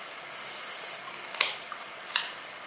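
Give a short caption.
A dog chewing a raw carrot with its side teeth: a few sharp, separate crunches.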